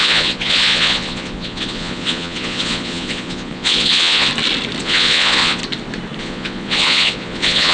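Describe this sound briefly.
Plastic sheeting and wrappings crinkling and rustling in irregular bursts as gloved hands pull and crush them.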